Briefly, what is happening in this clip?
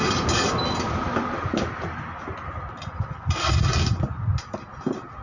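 Metal tyre lever clanking and scraping against a motorcycle's alloy wheel rim as the tyre bead is levered back on over a new tube.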